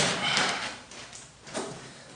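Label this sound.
plywood board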